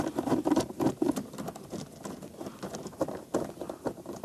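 Ratchet screwdriver with a 10 mm socket clicking as it undoes the bolts holding a scooter seat: a quick run of clicks at first, growing sparser and fainter near the end.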